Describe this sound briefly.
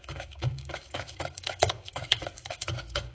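A wire whisk beating a thin, runny batter in a plastic bowl.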